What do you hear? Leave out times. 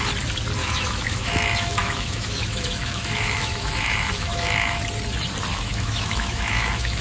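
Frogs croaking, a run of short repeated calls, over the steady trickle of a small stream.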